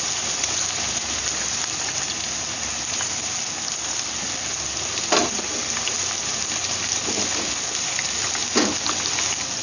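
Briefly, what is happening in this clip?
Hot oil sizzling steadily as karaage pieces deep-fry in a pan, with occasional sharp clicks as chopsticks lift the pieces out.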